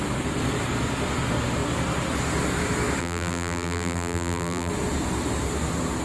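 Viscose hank dyeing machine running: a steady mechanical noise with a low hum from its drive and rotating rollers.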